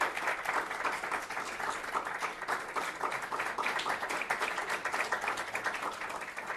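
Audience applauding, a dense steady clatter of clapping hands that thins slightly toward the end.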